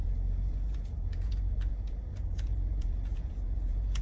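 Light clicks and taps of plastic and metal RC truck suspension parts being handled as the axle is slid into the front hub, with a sharper click about four seconds in, over a steady low hum.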